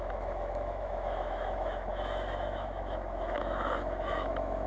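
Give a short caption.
Off-road 4x4 engine running under load as it crawls through snow, its revs rising and falling, with a few sharp knocks along the way.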